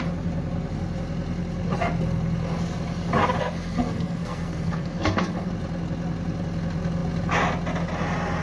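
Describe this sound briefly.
Diesel engine of a JCB 3DX backhoe loader running steadily while it digs, with the hydraulics working and intermittent clanks and knocks from the bucket and the soil it drops.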